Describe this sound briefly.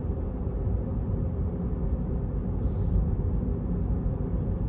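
Steady low road rumble inside a moving car.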